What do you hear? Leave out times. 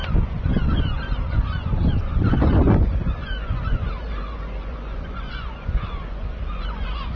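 A flock of birds calling non-stop, many short overlapping honking calls, over a faint steady hum.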